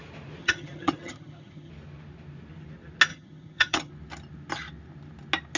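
Laboratory glassware clinking and knocking as a glass Erlenmeyer flask on a ground-glass joint is handled. There are a dozen or so sharp clinks at irregular intervals over a low steady hum.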